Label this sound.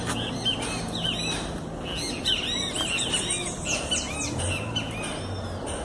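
bird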